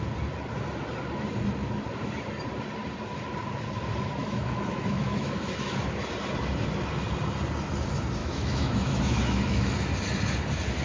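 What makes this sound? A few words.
freight train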